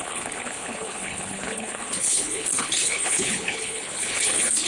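Metal spoon clinking against a steel bowl: a few separate sharp clinks start about two seconds in.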